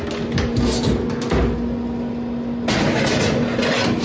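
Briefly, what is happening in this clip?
Countertop mini oven's door being opened and a metal baking tray slid out and handled.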